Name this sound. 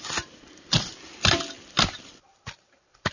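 garden fork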